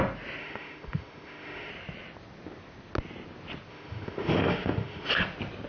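A dog sniffing and moving about, with short breathy sniffs, a few sharp clicks or knocks, and louder scuffling around four and five seconds in.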